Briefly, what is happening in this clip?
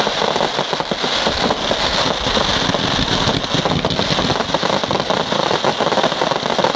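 Firework display: dense, continuous crackling and popping of shells and cakes bursting in the air.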